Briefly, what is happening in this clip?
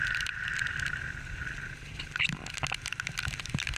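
Motorcycle riding in heavy rain, heard from a helmet-mounted camera. Raindrops crackle rapidly against the camera over wind noise.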